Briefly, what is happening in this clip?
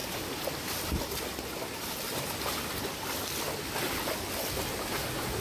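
Rain falling and floodwater running in a flooded street, a steady hiss, with two brief low buffets of wind on the microphone.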